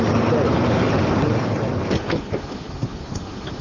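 Car noise that builds to its loudest about half a second in and then slowly fades, like a car driving away, with a few short clicks about two seconds in.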